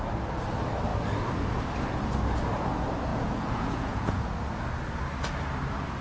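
A few sharp slaps of hands and shoes on an asphalt driveway during burpees, the clearest about five and a half seconds in, over a steady low outdoor rumble.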